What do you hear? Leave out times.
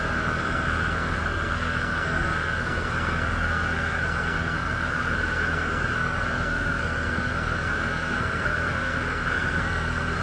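Robin DR400 light aircraft's piston engine and propeller droning steadily in flight, heard from inside the cockpit.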